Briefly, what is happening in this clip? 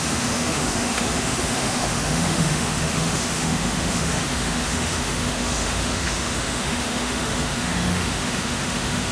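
Steady, even outdoor background noise like a hiss, with a faint low hum underneath.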